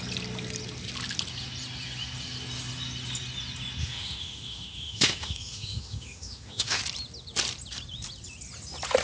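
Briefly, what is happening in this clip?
Tilapia being landed: water splashing and dripping as the fish comes out of the pond.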